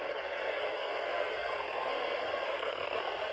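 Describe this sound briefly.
Steady static hiss from a Midland NOAA weather radio's speaker while it is tuned on the weather band.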